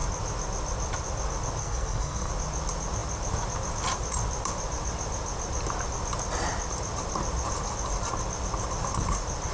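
A steady, fast, high-pitched chirping trill runs throughout. Under it are a few light clicks about four to five seconds in and again near the end, from soldering-iron and tool work on an induction cooker's circuit board while a capacitor is desoldered.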